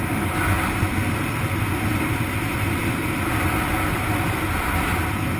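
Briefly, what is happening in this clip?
Steady wind rushing over a helmet camera's microphone while flying under an open parachute canopy, with a couple of brief louder gusts.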